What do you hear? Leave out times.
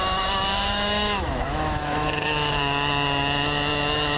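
Two-stroke racing kart engine at high revs, heard onboard.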